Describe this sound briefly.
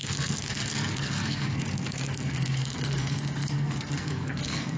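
A knife blade cutting and scraping through scored bars of soap.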